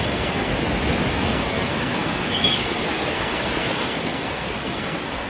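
Small waves breaking and washing through the shallows at the water's edge: a steady rushing surf, with one short high squeak about two and a half seconds in.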